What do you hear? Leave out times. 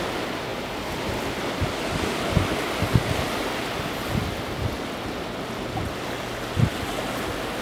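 Sea surf: a steady rush of waves on a shore, with a few low thumps underneath.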